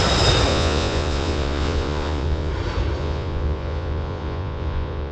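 Boeing 747-400 freighter's four turbofan engines at takeoff thrust as it climbs out just after liftoff: a heavy jet rumble with a faint whine on top early on, steadily fading and losing its high end as the aircraft climbs away.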